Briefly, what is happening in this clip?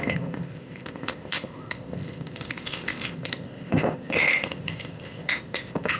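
Hollow plastic toy fruit and vegetable pieces clattering, clicking and knocking against each other and the wooden tabletop as they are handled, in irregular clusters of taps, with a couple of brief rustles.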